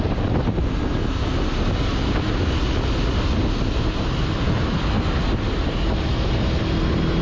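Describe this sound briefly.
2022 Honda CB500X's parallel-twin engine running at a steady cruise, under heavy wind rush on the microphone. The engine note stays even, with no sharp changes in speed.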